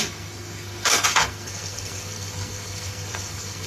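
Stingray fish curry bubbling in a kadai as it comes to the boil, over a low steady hum. There are a few sharp knocks at the start and a louder cluster about a second in.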